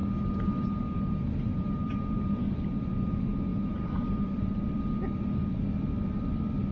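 Steady cabin noise inside an Airbus A350-900 on the ground: a low rumble and hum with a thin, even whine held over it.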